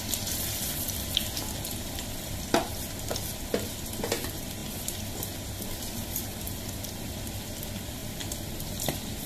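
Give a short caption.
Marinated, cornstarch-and-egg-coated beef cubes deep-frying in hot oil in a steel kadai, sizzling steadily.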